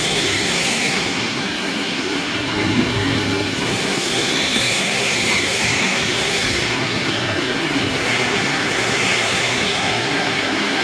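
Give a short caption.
CNC wood router running, its spindle cutting into a wooden board.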